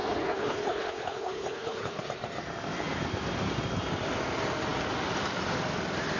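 Busy city street traffic: motorbike and auto-rickshaw engines running steadily in a dense wash of noise.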